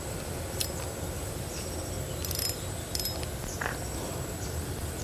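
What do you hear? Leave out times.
Outdoor riverside ambience: a steady high-pitched insect trill over a low, even rumble, with a few small clicks and ticks scattered through.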